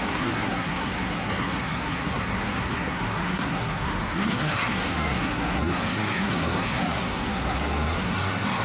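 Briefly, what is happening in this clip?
A motor vehicle engine over a steady background hum.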